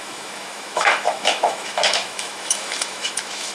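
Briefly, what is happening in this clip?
Scattered light clicks, taps and rustles of small plastic make-up items being handled, as lipstick tubes are picked up, sorted and set down.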